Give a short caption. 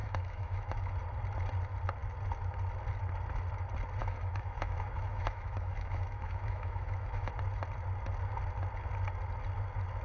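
Bicycle rolling over a brick-paved street, heard through a handlebar-mounted GoPro Hero 4: a loud, steady low rumble from the road vibration, with frequent small clicks and knocks as the bike bumps over the bricks.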